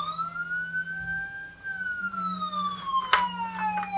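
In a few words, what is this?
siren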